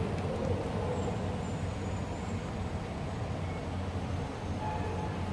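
Steady low rumble and hiss of train-station background noise, with no distinct events.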